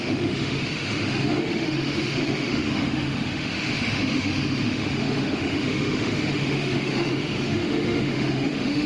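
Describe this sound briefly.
Electric floor grinding machine grinding dry concrete: a loud, steady motor drone with a gritty scraping hiss from the disc on the floor.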